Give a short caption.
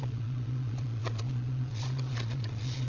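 A steady low hum with a few faint, scattered clicks and rustles.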